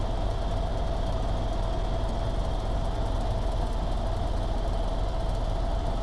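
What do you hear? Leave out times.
Eurocopter EC130 helicopter in cruising flight, heard from inside the cabin: the steady, loud drone of its turboshaft engine and rotors, a deep rumble under a constant whine.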